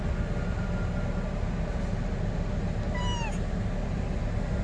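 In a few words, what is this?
cat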